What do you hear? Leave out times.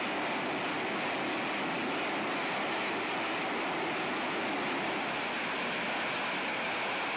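AV-8B Harrier's Rolls-Royce Pegasus jet engine.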